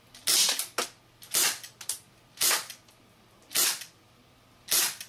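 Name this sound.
airsoft revolver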